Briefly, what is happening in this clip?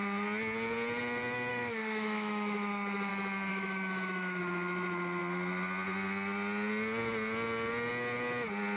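Honda CBR600RR's inline-four engine at racing speed, with wind rushing past. The engine pitch sinks and climbs again through the corners and drops sharply several times as the bike shifts up.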